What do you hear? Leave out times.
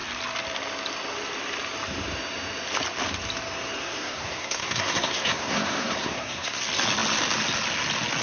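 Shark upright vacuum cleaner running on carpet, its motor a steady whine.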